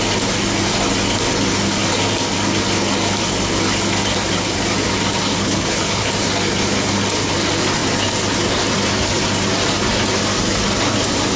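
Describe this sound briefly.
Automatic bag-packing machine running, with a vibratory bowl feeder, filling and heat-sealing small sachets of resin diamond-painting drills. It makes a steady hum with light, regular clicking from the jaws as each bag is sealed and cut.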